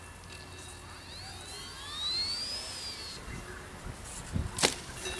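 Model glider flying past with a whine that rises and then falls over about two seconds, against wind rumbling on the microphone. A single sharp knock comes about four and a half seconds in.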